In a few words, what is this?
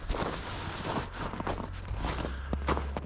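RC car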